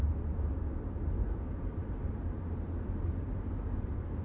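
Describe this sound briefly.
Cabin interior of a Mazda CX-5 small SUV cruising on a highway: a steady, low drone of road and engine noise, with a couple of faint clicks.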